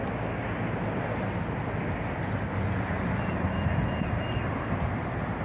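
Steady outdoor background noise, a low rumble with a hiss over it, and a few faint low thumps.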